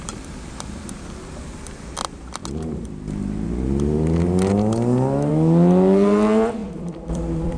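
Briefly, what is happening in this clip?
A motor vehicle's engine revving up.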